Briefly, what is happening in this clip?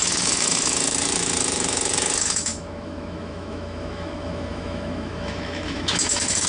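Flex-shaft hammer handpiece running at a held-back speed, its tip rapping very fast against the ring's metal to tighten the channel-set diamonds.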